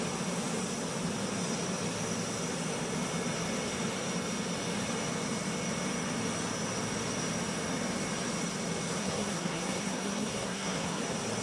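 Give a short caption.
Jet engine running steadily: an even rush of noise with a high, steady whine on top.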